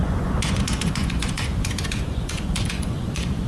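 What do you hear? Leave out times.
Rapid typing on a laptop keyboard.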